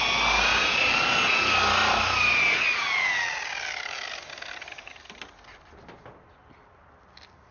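Electric buffer (rotary polisher) running with a steady high whine while buffing compound is worked into heavily oxidized paint. About two seconds in it is switched off and spins down in a falling whine that fades out, followed by a few light clicks.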